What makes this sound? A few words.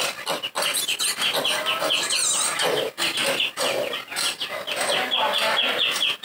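bird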